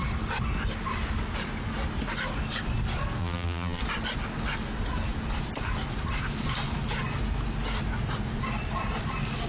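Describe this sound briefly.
Two large dogs play-fighting at close range: dog panting and short dog noises mixed with many brief, irregular scuffling clicks, over a steady low rumble.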